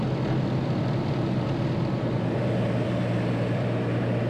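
Small single-engine propeller plane's engine and propeller running steadily at a constant pitch, heard from inside the cabin.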